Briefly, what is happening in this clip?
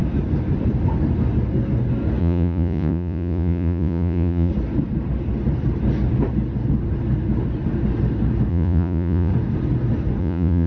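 Passenger train running at speed, heard from inside the coach: a steady low rumble of wheels on the rails.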